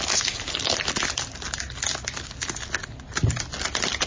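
Foil wrapper of a Chronicles basketball hobby pack crinkling and tearing as it is ripped open by hand: an uneven run of crackles with a louder snap about a second in.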